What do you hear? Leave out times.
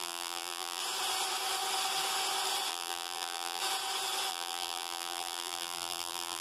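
A motor-driven wire wheel spinning steadily and brushing rust off a metal part, a constant hum under a dense scratchy hiss. The pitch sags slightly now and then as the part is pressed into the wheel.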